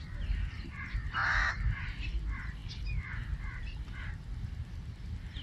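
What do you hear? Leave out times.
Crows cawing, faint, in short runs.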